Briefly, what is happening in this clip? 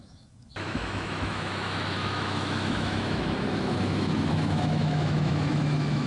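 Water washing around a canoe on the river, with wind on the microphone.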